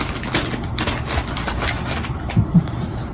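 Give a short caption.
Light rustling and scattered soft clicks of a Shiba Inu stepping on a rug and a kitten moving inside a fabric cat tunnel.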